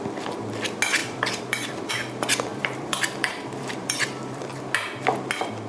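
A metal spoon clinking and scraping against a stainless steel bowl while mixing minced pork with a pounded herb paste: irregular clicks, several a second.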